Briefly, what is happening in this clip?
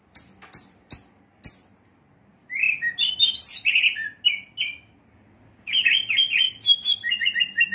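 Orange-headed thrush (anis merah) singing: a varied run of high, quick phrases.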